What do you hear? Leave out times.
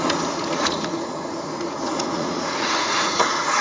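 Plastic wrappers and paper crinkling in short bursts.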